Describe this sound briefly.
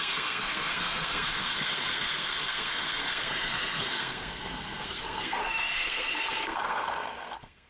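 Milwaukee Fuel cordless drill spinning an ice auger down into lake ice: a steady motor whine over the grinding of the auger blades, changing pitch a couple of times.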